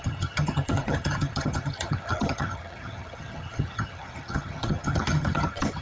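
Typing on a computer keyboard: a run of irregular key clicks as short chat messages are typed and sent.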